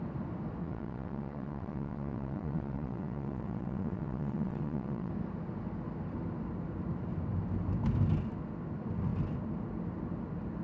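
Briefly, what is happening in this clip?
Steady road and tyre rumble inside the cabin of a 2014 Toyota Prius V cruising at about 42 mph.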